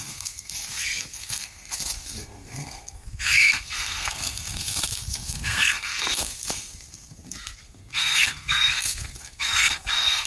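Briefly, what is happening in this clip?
Hand pruning shears (secateurs) snipping plum-tree twigs, sharp clicks at irregular intervals along with the rustle of branches.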